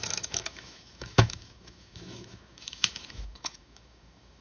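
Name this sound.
tape runner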